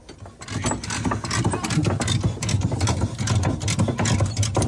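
Hand tools working on a bolt of the UTV's engine: a rapid, irregular run of sharp metallic clicks and knocks over a low hum. It starts about a second in and grows louder.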